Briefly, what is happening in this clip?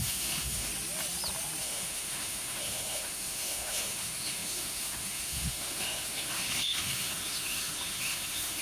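Dusk bush ambience.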